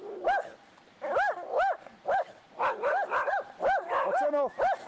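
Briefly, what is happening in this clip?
Several dogs barking and yipping in quick, repeated short barks at a fox they have spotted.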